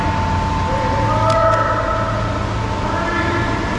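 Electric flywheel motors of foam dart blasters whining steadily, with a second motor spinning up about a second in and then holding its pitch. Two light clicks come soon after.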